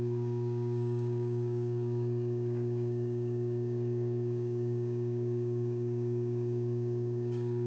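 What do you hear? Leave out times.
Dental lab vibrator running with a steady low electric buzz while dental stone is trickled into a triple tray impression on it.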